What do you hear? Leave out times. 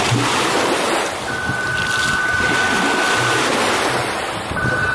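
Mobile phone ringing.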